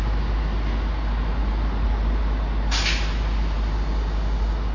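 East Midlands Railway Class 170 Turbostar diesel multiple unit running slowly, its engines a steady low rumble, with a brief hiss about three seconds in.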